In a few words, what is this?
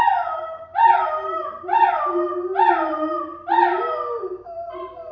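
dog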